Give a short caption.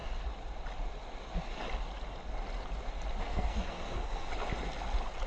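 River rapids rushing and churning right at the microphone, with water splashing against the float it rides on and a heavy low rumble throughout.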